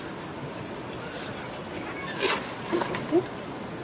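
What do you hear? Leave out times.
Forest animal calls.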